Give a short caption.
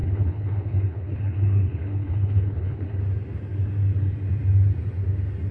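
Double-stack intermodal container train's well cars rolling past, a steady low rumble of steel wheels on rail.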